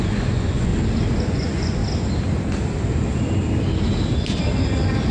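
Outdoor background ambience: a steady low rumble with a thin, steady high whine. A faint run of about five quick high chirps comes about a second in, and a single sharp click comes near the end.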